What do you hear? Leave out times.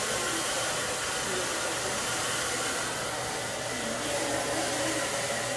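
Handheld hair dryer blowing steadily, drying wet hair, with a faint steady motor hum under the rush of air.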